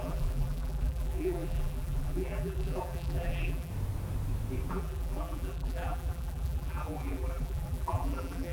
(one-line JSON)
{"title": "Jacksons Ln, Scarborough, UK - olivers mount road racing 2021 ...", "date": "2021-05-22 09:55:00", "description": "bob smith spring cup ... olympus LS 14 integral mics ... running in sort of sync with the other recordings ... starts with 600cc group B and continues until twins group B practices ... an extended time edited recording ...", "latitude": "54.27", "longitude": "-0.41", "altitude": "144", "timezone": "Europe/London"}